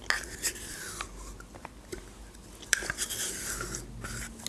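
Close-up eating sounds: a metal teaspoon clicking and scraping inside a small plastic yogurt cup, with the wet mouth sounds of eating spoonfuls of yogurt. There are a few sharp clicks, the clearest about a third of a second in and about three seconds in.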